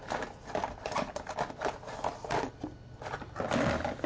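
Small hard objects being handled on a desk: an irregular run of clicks and knocks, with the loudest knock shortly before the end.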